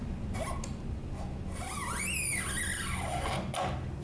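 A new steel guitar string being drawn through the hole in a Fender Jaguar's tailpiece and pulled up along the guitar, scraping against the metal with a pitch that rises and falls for about a second midway, then a short click near the end.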